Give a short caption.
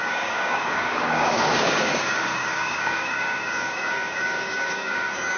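Railroad grade-crossing warning bell ringing steadily as a freight train approaches, several fixed tones pulsing evenly.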